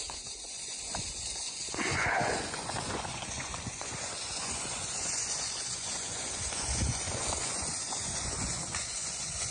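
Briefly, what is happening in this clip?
Steady hiss of food sizzling on a wire grill over a wood-burning tent stove.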